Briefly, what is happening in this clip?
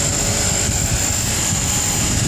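Electric T-Rex 450-class clone RC helicopter in flight: a steady high whine from the brushless motor and gears over the whir of the rotor blades. The pitch swings up and down repeatedly as the helicopter manoeuvres.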